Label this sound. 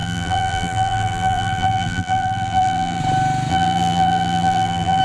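crossing alarm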